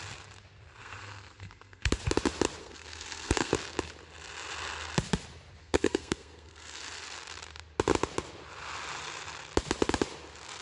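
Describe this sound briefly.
Fireworks display.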